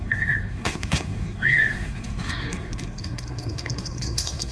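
Two short, thin, high-pitched whimpers from a Rottweiler puppy, each rising quickly and then holding, with two sharp clicks between them.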